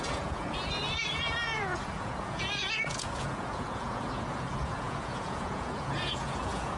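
Domestic cat yowling in wavering, quavering calls while play-fighting with another cat: a long call about a second in that falls in pitch, a shorter, louder one about three seconds in, and a faint short one near the end.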